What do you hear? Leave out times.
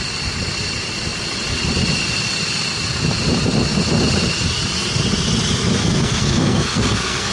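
F-15E Strike Eagle jets taxiing on their twin Pratt & Whitney F100 turbofans: a steady high-pitched turbine whine over a rumbling jet noise.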